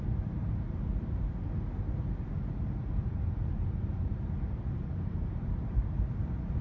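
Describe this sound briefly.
Steady low rumble of engine and tyre noise heard from inside a vehicle's cabin while it drives at highway speed.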